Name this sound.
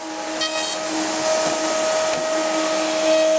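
table saw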